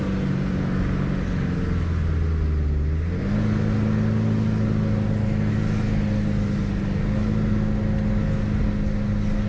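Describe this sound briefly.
Camper van engine working hard in low gear up a steep dirt climb, heard from inside the cabin, with the driver slipping the clutch at half-engagement.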